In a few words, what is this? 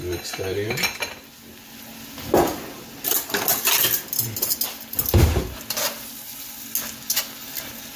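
wok stir-frying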